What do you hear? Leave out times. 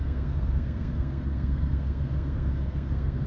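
Car driving at highway speed, heard from inside the cabin: a steady low drone of engine and tyre noise.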